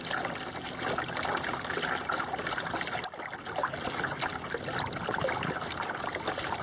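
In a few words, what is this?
water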